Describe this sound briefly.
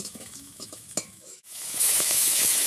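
A metal spatula scraping and clinking in a kadai as fried snakehead (leta) fish pieces are lifted out.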